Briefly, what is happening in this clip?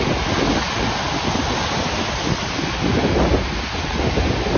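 Wind buffeting the microphone over ocean surf breaking and washing up on a sandy beach, a loud, rough, uneven rush that swells and eases.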